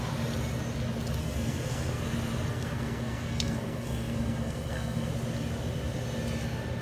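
Steady low machine hum of commercial kitchen equipment, with a brief faint click a little past the middle.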